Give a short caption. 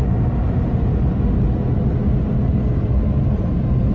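2013 Audi TT RS's turbocharged 2.5-litre five-cylinder engine pulling at full throttle at high speed, heard from inside the cabin over heavy wind and road rumble. The engine note climbs steadily for about half the time, drops as the car lifts off and brakes.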